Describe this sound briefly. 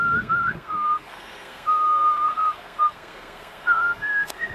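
A person whistling a wandering tune of short notes and little glides, with a few low thumps on the microphone.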